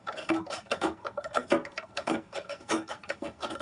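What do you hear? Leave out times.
Screwdriver turning screws out of a Toro Power Shovel's plastic housing: many small clicks and scraping rubs, as parts of the housing are shifted and handled.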